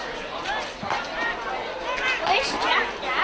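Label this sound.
football kick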